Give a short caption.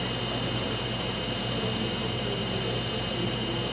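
Steady hiss with a low electrical hum and a few faint steady high tones: the recording's background noise and room tone, with no distinct sound event.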